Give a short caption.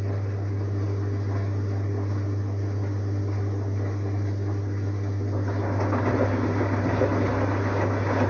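Samsung front-loading washing machine running its wash cycle: a steady low hum with water and laundry churning in the drum.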